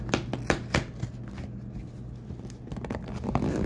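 Cardboard shipping box being handled and opened by hand: a run of sharp taps, clicks and scrapes, with a stretch of crinkly rustling of packaging about three seconds in.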